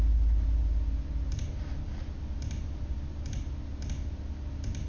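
Computer mouse buttons clicking, about half a dozen single clicks spaced roughly a second apart, over a steady low hum.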